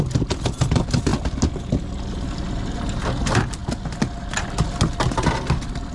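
A freshly landed halibut thrashing on the boat deck and against the landing net: a run of irregular thumps and knocks, over the steady drone of an idling outboard motor.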